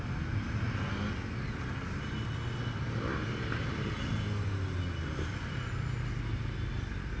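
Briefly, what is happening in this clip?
Motorcycle engines of a slow-moving pack of riders, their notes rising and falling as bikes pull away and throttle back.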